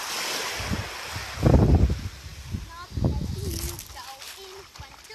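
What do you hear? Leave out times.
A child in wellington boots stamping on a shingle beach and splashing in shallow sea water.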